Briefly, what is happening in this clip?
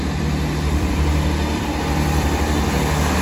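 Class 165 Networker Turbo diesel multiple unit moving slowly through the station, its underfloor diesel engines running with a steady low hum.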